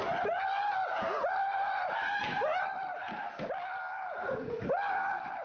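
A man screaming in a high voice, a rapid unbroken string of loud yells, each dropping in pitch, about two or three a second.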